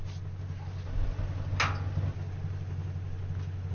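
Large truck engine idling steadily in a low, even drone. About two seconds in there is one sharp metallic clank with a brief ring as a tow strap's hook is fitted to a stuck pickup's rear.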